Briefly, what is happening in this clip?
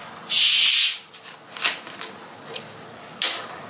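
Plastic soda bottle of carbonated Sprite twisted open.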